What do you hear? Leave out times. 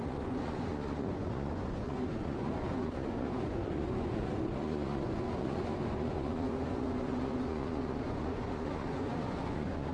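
Dirt late model race cars with 604 crate V8 engines running at speed, their engine note rising and falling as they lap the track.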